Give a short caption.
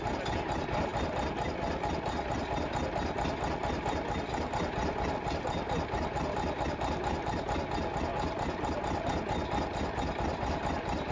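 Deutz single-cylinder stationary diesel engine running steadily, with an even, rapid beat that holds the same speed throughout.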